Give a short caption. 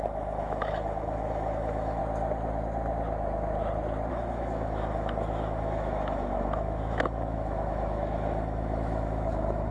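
Off-road 4x4 engine running under load as it crawls through snow, its revs rising and falling, with a few sharp knocks along the way.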